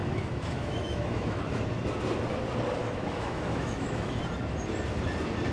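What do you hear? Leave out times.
Intermodal container train cars rolling steadily past, wheels clicking over the rail joints, the clicks coming more often in the later part.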